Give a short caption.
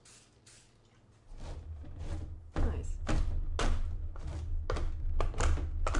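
A kitchen utensil working the sticky marshmallow cereal mixture in a tray.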